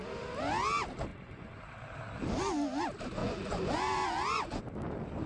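GepRC Mark2 FPV freestyle quadcopter's brushless motors and propellers whining, the pitch sweeping up and falling back several times as the throttle is punched and eased.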